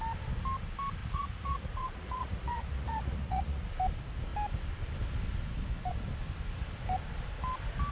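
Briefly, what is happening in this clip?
Airflow rushing steadily over the microphone in paraglider flight, with a flight variometer's short beeps that step up and down in pitch in runs, the sign of weak, patchy lift.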